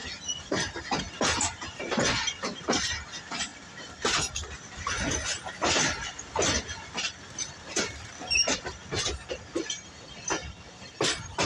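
Passenger train wheels clattering over rail joints and points at slow speed: irregular sharp clicks and knocks, several a second.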